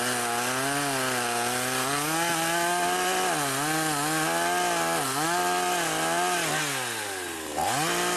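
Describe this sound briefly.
Chinese-made 52cc two-stroke chainsaw with an 18-inch bar running hard through willow logs, the engine pitch sagging and rising as the chain bites.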